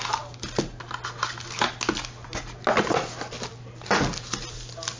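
Foil trading-card packs crinkling and a cardboard card box being handled, in a string of short rustles and light knocks about a second apart.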